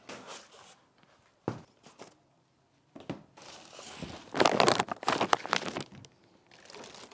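Clear plastic bag crinkling and rustling as the wrapped model tractor is handled and lifted out of its cardboard box, loudest a little past halfway. A single sharp knock comes a little under two seconds in.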